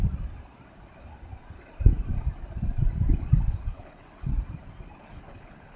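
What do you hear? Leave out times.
Appams frying in ghee in a cast-iron appam pan and being turned with a metal skewer: a faint sizzle under irregular low thumps and rumbles.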